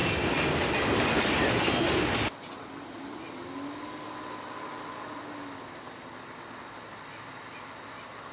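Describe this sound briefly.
Freight car wheels and trucks rolling past close by on the rail, a loud steady rumble with a clickety-clack.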